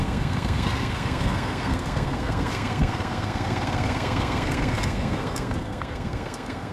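Motorbike engine running steadily while riding over a dirt track, heard from the rider's seat with road and wind rumble, and one sharp knock about three seconds in.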